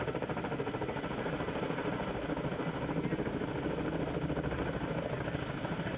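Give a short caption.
Kamov Ka-32 coaxial-rotor firefighting helicopter running steadily while it hovers with a water bucket slung on a long line, with continuous rotor and turbine noise.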